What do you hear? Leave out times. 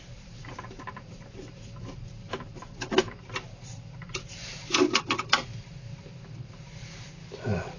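Irregular light clicks, taps and knocks of hands handling a slate clock's case and movement parts.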